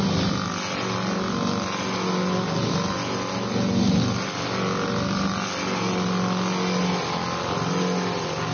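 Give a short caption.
Automatic copy wood lathe running, its cutter turning a square wooden blank into a shaped spindle: a steady motor hum under a continuous noise of cutting wood.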